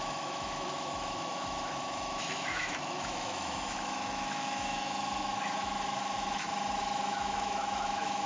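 Motorised prop mechanism running with a steady, rapid buzzing rattle after being switched on by a push button; near the end it cuts off and a hiss takes over.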